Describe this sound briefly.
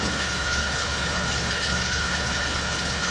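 Steady background hum and hiss in the room, unchanging throughout, with a faint constant high whine over a low hum.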